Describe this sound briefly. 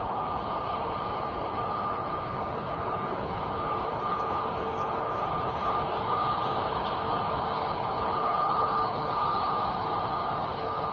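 Jet airliner engines running at taxi power close by, a loud steady rush.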